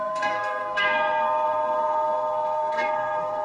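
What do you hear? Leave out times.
Grandfather clock chiming the hour: about seven struck bell notes at uneven intervals, each ringing on and overlapping the next.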